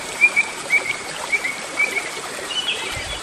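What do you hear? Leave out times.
Small rocky mountain stream running steadily over stones.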